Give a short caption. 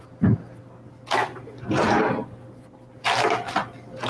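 Soft rustling of drop-cloth fabric being handled and unfolded, in a few short bursts.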